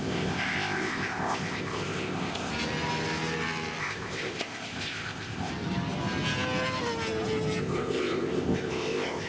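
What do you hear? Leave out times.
Several racing superbikes' engines at high revs, their notes falling and rising in pitch as the bikes brake into a bend and accelerate out, with more bikes audible further around the circuit.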